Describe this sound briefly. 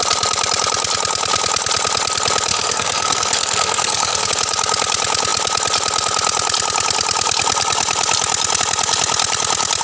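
Old Petter-type stationary diesel engine running steadily with an even, rapid beat, belt-driving a water pump.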